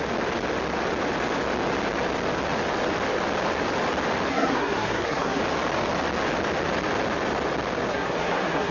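Steady rush of wind over the microphone mixed with tyre noise from an E-Mobo DuoTork dual-motor electric scooter riding at speed on wet asphalt.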